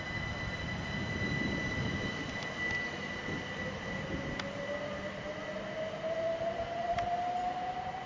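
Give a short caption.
c2c Class 357 Electrostar electric multiple unit on the move: a low rumble of wheels on rail with a steady high whine and a few sharp clicks.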